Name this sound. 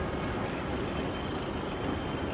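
dump truck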